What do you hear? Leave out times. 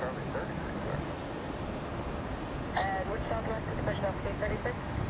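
Airbus airliner's jet engines at takeoff power, heard from afar as a steady rumble.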